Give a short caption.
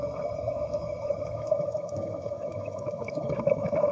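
Underwater sound of a scuba diver's breathing through a regulator.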